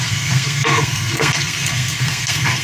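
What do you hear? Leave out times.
Sliced shallots sizzling as they fry in oil in a non-stick wok.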